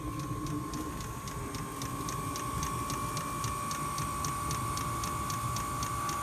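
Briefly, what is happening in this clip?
Chinese 5 kW diesel air heater during start-up: its fuel dosing pump ticks in a rapid, even rhythm over the steady whine of its blower fan.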